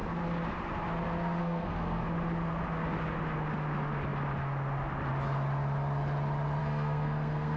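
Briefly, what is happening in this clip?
Audi S3 (8Y) turbocharged 2.0-litre four-cylinder engine driving under steady load, a loud drone that steps up and down in pitch a few times as the gears change, over a steady rush of road noise.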